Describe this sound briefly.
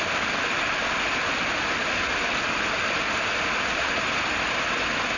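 Running water: a steady, unbroken rush of flowing water like a stream or small cascade, with a low rumble coming and going underneath.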